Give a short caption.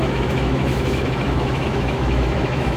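A steady, low machine hum with a faint hiss behind it.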